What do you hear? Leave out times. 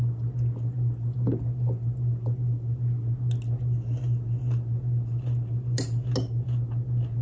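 A steady low hum with a few light clicks and knocks from a glass drink jar being handled and set down on a desk.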